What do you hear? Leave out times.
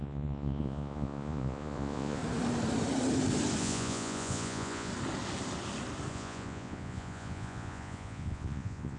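Wind buffeting the microphone.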